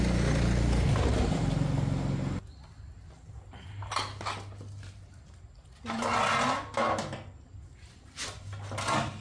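A low mechanical rumble that cuts off abruptly about two and a half seconds in, then scattered knocks and clatters of kitchen work over a faint low hum.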